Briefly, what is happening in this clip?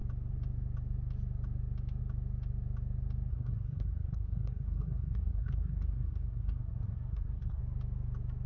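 Alfa Romeo 159 1.8 TBi turbocharged four-cylinder with a full custom exhaust idling steadily, heard from inside the cabin. A light ticking repeats at an even pace over the idle.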